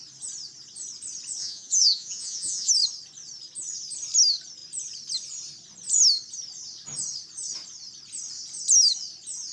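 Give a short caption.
White-eyes (pleci) calling: a female's repeated short 'cal' call ('ngecal') over the massed chirping of a flock of white-eyes. The sound is a dense, unbroken stream of short, high, falling chirps.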